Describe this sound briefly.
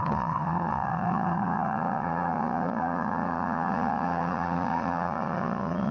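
GAZ rally truck's engine running hard, its pitch dropping and climbing again with gear changes and throttle as it drives past, with tyre skidding noise.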